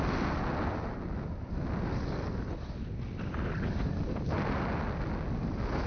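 Wind buffeting the microphone of a camera carried by a skier moving downhill, a steady low rumble, with the hiss of skis on groomed snow swelling roughly every two seconds as he turns.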